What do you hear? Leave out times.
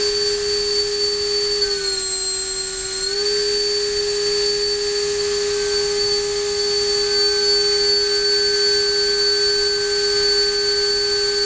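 Electric-converted Dynamax ducted fan, driven by a Neu 1527 brushless motor, running near full power with a steady high whine.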